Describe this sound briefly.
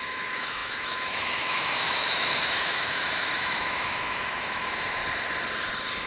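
Wagner Flexio 890 HVLP paint sprayer running steadily while spraying stain onto fence boards. Its turbine gives a constant whine under a high rush of air from the spray gun, and the hiss swells and fades as the gun sweeps back and forth.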